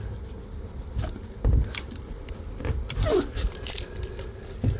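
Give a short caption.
Close hand-handling noise: rustling and crinkling in two longer stretches, with scattered light clicks and a few sharper knocks.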